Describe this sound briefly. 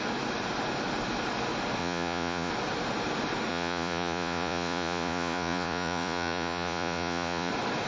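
Steady rushing noise of the MiG-29UB's jet engines and airflow, heard from inside the cockpit in flight.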